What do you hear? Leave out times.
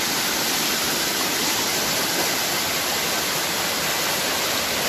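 Swollen river in flood, muddy water rushing over and around rocks in a steady, loud, unbroken rush of water noise.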